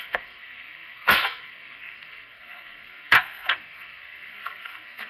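Spring clips on a Saturn Ion's air filter housing cover being popped open by hand: a series of short sharp snaps and clicks, the loudest about a second in, with two more close together a little past halfway.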